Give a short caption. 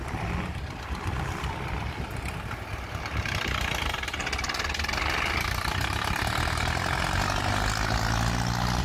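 Diesel tractor engines running as tractors drive across a sandy field, getting louder.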